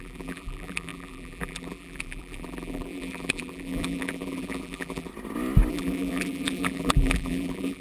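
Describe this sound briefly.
Yamaha dirt bike engine (86–200 cc race class) being ridden, its revs rising and falling over and over. Sharp knocks cut in now and then.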